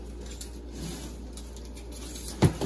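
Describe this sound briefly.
Scattered knocks and clanks of kitchen handling.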